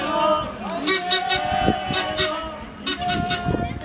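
Spectators shouting at a children's football match: several voices overlap in long, high-pitched calls, with a few short sharp sounds among them.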